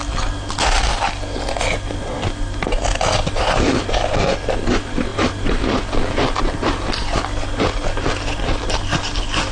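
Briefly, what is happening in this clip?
Close-miked biting and chewing of foam ice (aerated frozen ice): a steady stream of crisp crunching and crackling.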